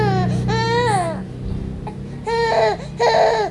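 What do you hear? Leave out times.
Baby crying.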